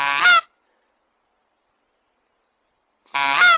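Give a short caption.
Hand-held goose call blown close to the microphone.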